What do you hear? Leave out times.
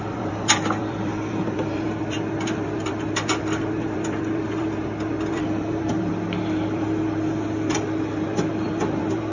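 A screwdriver working on a metal PC case, giving sharp clicks and knocks.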